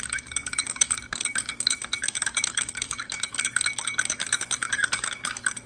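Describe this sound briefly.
Stirring rods clinking rapidly and continuously against the sides of two small glass beakers as liquid and water are stirred fast.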